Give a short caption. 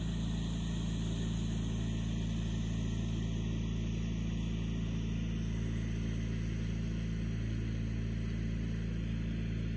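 Steady low hum of a running motor, unchanging in pitch and level.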